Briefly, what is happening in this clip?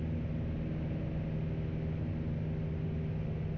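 Piper PA-28's piston engine and propeller running steadily in flight, a loud, constant low drone with no change in power.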